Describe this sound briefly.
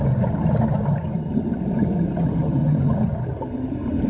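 Underwater ambience.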